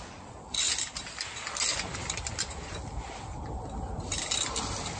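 Metal climbing gear, carabiners and other hardware, clinking and jingling in a few short spells: about a second in, near two seconds, and again a little after four seconds.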